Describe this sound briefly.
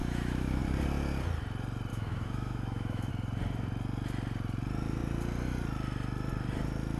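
Jawa 42 motorcycle's single-cylinder engine running on a rough off-road track, its pitch rising and falling as the throttle opens and closes.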